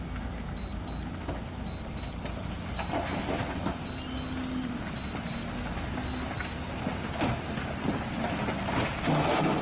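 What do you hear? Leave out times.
Heavy diesel machinery working: a dump truck and a wheel loader run steadily, and loose rock clatters and rumbles as it slides off the tipped truck bed. A faint high reversing alarm beeps at an even pace through most of it.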